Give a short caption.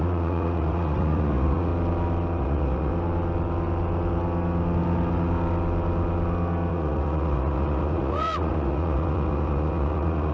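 Paramotor engine and propeller running steadily at cruising power in flight, heard close up from the pilot's harness.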